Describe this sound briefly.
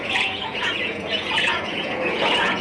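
Many caged birds chirping and squawking at once, short calls overlapping without a break.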